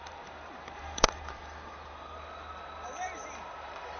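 A cricket bat striking the ball once with a sharp crack about a second in, a straight drive, over a steady hum of stadium crowd noise.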